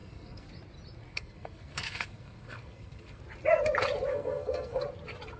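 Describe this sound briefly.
An animal calling several times.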